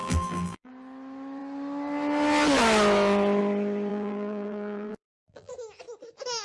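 A car speeding past: its engine note and a rush of noise grow louder to a peak about three seconds in, where the pitch drops as it passes, then fade away. Near the end, short, high, wavering squeals follow.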